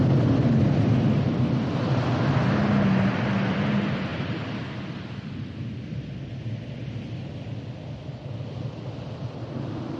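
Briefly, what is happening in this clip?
Humpback whales singing underwater.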